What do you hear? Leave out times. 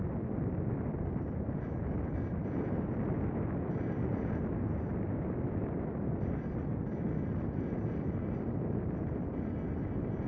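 Steady rush of air over the onboard camera's microphone as an unpowered F3K discus-launch glider flies, an even noise with no engine and no changes.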